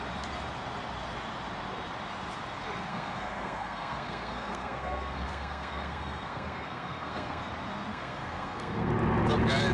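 Steady motor vehicle noise, an engine running at idle with traffic around it. About half a second before the end it jumps sharply louder.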